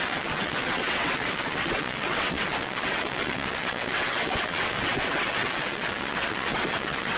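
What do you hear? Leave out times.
Hail and torrential rain pelting a paved square: a dense, steady, very loud hiss with no let-up.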